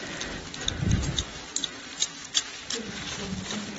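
A quiet room with a few faint, sharp clicks in the middle and a brief low murmur about a second in.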